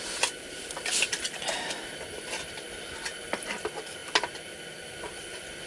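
Portable propane heater hissing steadily, with scattered light clicks and ticks from handling fishing line and tackle.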